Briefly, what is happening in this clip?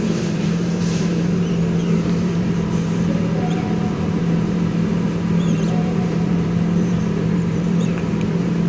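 Dong Yang CL70 high-speed traction elevator car travelling upward at speed, heard inside the cab: a steady low hum over a rush of air, with a few faint high squeaks now and then.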